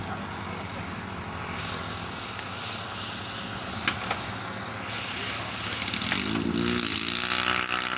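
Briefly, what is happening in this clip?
Radio-controlled model aircraft's glow engine converted to run on petrol, heard in flight.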